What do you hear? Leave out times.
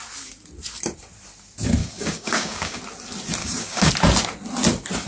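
Corrugated cardboard box being torn open by hand, with rustling and crinkling of bubble wrap around the packed item. It begins with a few light clicks.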